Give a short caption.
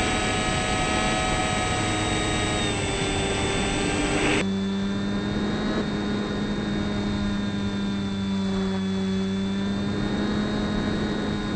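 Onboard sound of an RC model plane's motor and propeller: a steady droning tone whose pitch shifts up and down with the throttle, with wind rushing over the camera.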